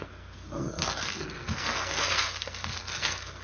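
Foil trading-card pack wrapper crinkling as it is handled and crumpled while the cards are pulled out. The crinkling gets louder and denser from about a second in.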